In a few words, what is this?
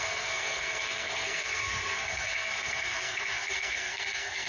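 stand mixer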